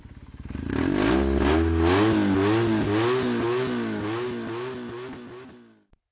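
Motorcycle engine revving, its pitch rising and falling over and over, loud, then fading away over the last couple of seconds.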